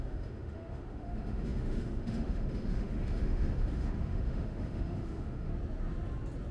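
Steady low rumble of passing vehicles on a city street.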